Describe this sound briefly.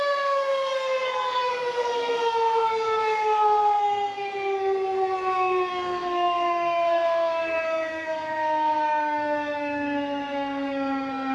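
Federal Signal 2001-130 rotating outdoor warning siren sounding a fast wail.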